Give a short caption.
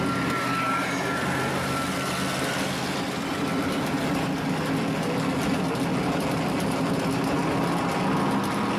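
Chevy Nova drag car's V8 engine running loud.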